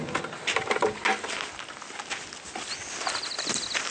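Footsteps on loose rocky ground and the handling of a plastic bucket: scattered knocks and scuffs, with one sharp knock just over a second in.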